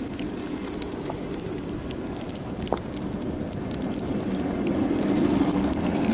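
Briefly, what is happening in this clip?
Intercity 2 double-deck push-pull train rolling slowly past a platform.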